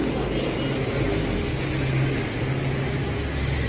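A truck engine idling steadily with a low, even hum, cutting off abruptly just before the end.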